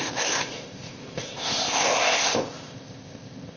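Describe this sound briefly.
Packing tape on a cardboard box being slit and torn open: irregular tearing and scraping strokes.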